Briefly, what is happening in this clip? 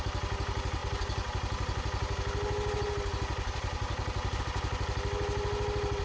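Viel portable bandsaw mill's gasoline engine running steadily at low speed.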